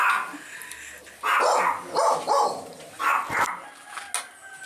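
A dog barking repeatedly, about five short barks, with a single sharp knock about three and a half seconds in.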